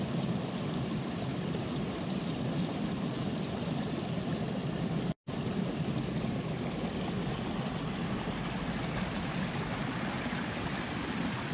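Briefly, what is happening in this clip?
Small woodland stream running and splashing over stones in a steady rush.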